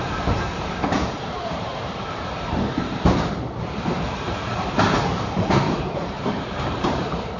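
Combat robots clattering and banging against each other and the arena floor and walls, with sharp hits about three and a half seconds in, about five seconds in and near the end, over a steady background din.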